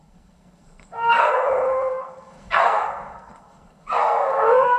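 Beagle baying on the trail of a snowshoe hare, the hound's voice giving chase on the scent: three drawn-out bays of about a second each, the first starting about a second in.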